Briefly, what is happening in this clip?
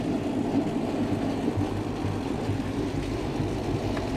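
Model train running along the track.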